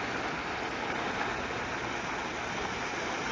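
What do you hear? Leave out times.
Dam tailwater churning and rushing in swirling boils below the dam: a steady noise of moving water.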